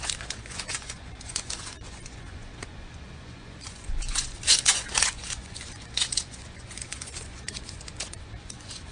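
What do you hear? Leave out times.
Foil trading-card pack wrappers crinkling and tearing open in short, irregular bursts, with quieter handling of cards between them.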